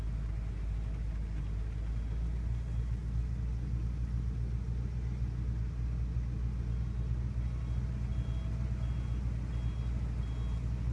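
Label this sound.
engine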